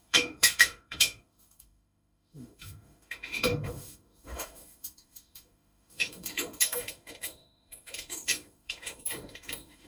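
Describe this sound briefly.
Metal clutch housing and small wooden blocks clinking and knocking as they are set down and shifted about on a cast-iron drill press table. The sounds come in scattered bursts with silent gaps.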